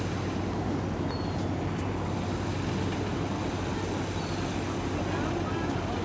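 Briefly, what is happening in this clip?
Steady low engine hum of a small passenger boat idling at a pier, under indistinct voices and general harbour noise.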